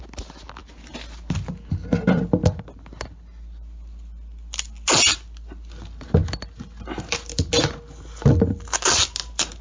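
Irregular knocks, taps and scrapes as a white wooden trim strip is fitted along the edge of a plywood box, with one louder, sharp noise about four and a half seconds in.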